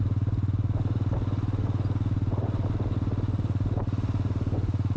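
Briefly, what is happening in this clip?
Steady low rumble of wind and road noise on a moving action camera's microphone during a bicycle ride, with scattered small rattles and knocks throughout.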